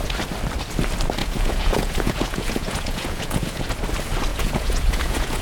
Warsztaty Ucho w Wodzie z grupą Warsztatu Terapii Zajęciowej.
Gdańsk, Poland